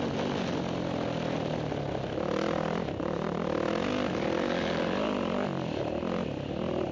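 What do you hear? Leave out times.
Motocross dirt bike engine revving hard, its pitch climbing and dropping over and over as the rider accelerates, shifts and backs off through the corners, with wind rush on the helmet-mounted camera.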